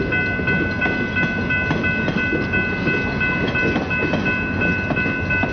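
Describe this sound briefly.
Railroad crossing warning bells ring steadily over the rumble and clatter of passenger cars rolling past on jointed track.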